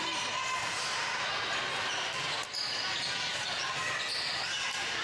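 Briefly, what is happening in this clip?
A volleyball being struck during a rally.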